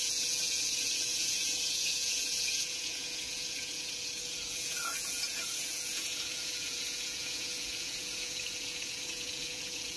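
Sliced onions sizzling in hot oil in an aluminium pressure cooker: a steady hiss that drops a little about two and a half seconds in. A spatula briefly scrapes the pan about four and a half seconds in.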